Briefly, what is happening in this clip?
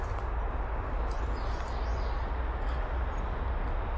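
Woodland ambience in light rain: a steady low rumble and an even hiss.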